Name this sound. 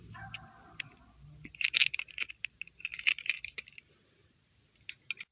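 plastic doll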